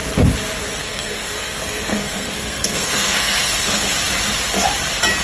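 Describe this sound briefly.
Papaya flowers sizzling as they stir-fry in a wok, being stirred until they wilt, with a metal spatula scraping and clicking against the pan a few times.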